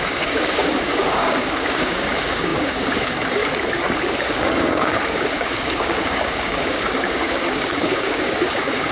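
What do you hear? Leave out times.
Shallow rocky stream flowing with a steady rush of water.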